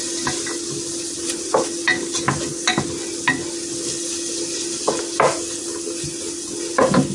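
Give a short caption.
Wooden spoon stirring chopped onion in a stainless steel pot, knocking and scraping against the pot at irregular moments. Under it the onion sizzles softly as it sautés in olive oil.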